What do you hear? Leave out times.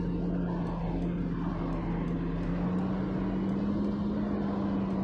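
Isuzu NPS 75-155 4x4 truck's turbo-diesel engine droning steadily as it drives up a gravel track.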